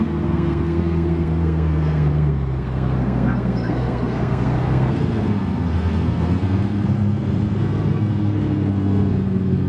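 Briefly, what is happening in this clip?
Supercar engines running at low speed as the cars roll past one after another.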